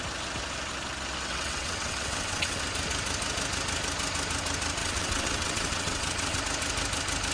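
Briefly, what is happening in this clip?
Four-cylinder petrol engine idling rough on three cylinders: one cylinder is dead from a misfire.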